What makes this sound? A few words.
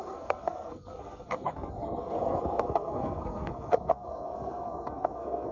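skateboard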